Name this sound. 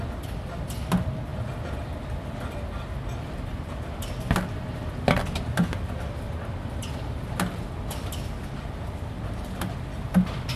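rain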